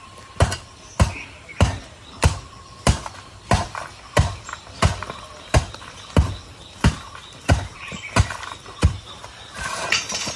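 A long-handled hoe chopping into a dirt path to dig a pit, in a steady rhythm of about one and a half strikes a second, stopping near the end.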